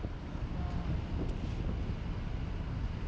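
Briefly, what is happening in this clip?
Heavy diesel engines of road-paving machinery running steadily, joined by gusts of wind on the microphone.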